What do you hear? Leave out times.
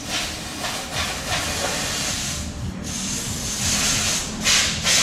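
Compressed air hissing in bursts from a pneumatic tool worked on bare car body metal.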